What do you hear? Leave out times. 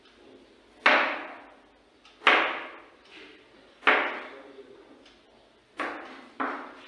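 Chef's knife chopping down onto a plastic cutting board: about eight sharp, unevenly spaced strikes, each ringing out briefly.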